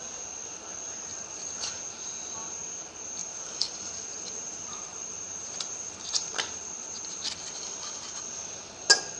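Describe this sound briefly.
A cricket trilling steadily on one high note, with scattered sharp clicks and knocks as palmyra fruit flesh is cut out with a knife and dropped into a steel bowl.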